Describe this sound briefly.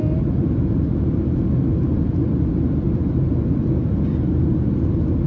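Steady low rumble of jet airliner cabin noise in flight, heard from inside the cabin of a Skymark Boeing 737-800: engine noise and rushing airflow, even and unchanging.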